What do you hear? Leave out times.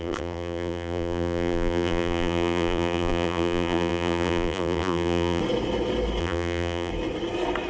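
Small two-stroke 50cc scooter engine with an Airsal T6 cylinder kit and Giannelli expansion exhaust, running steadily under way, with a few short clicks.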